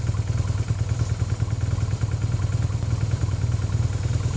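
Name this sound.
motorcycle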